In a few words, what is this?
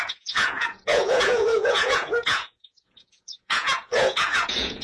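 dog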